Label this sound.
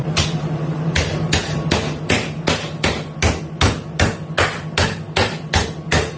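saucepan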